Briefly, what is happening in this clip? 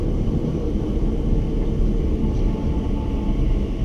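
Steady low rumble of an underground railway platform's background noise, with faint steady hums above it.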